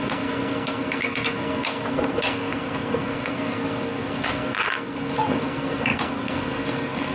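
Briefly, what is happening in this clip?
Scattered metal clicks and clinks from handling a red single-stage reloading press: the sizing die being turned in the press head and a spent brass cartridge case being set into the shell holder on the ram.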